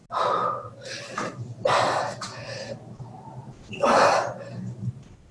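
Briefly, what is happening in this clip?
A person breathing hard during exercise, with about eight faint, irregular exhales and gasps.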